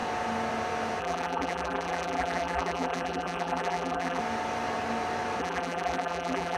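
Supermicro rack server's cooling fans running steadily: an even whir with several steady tones.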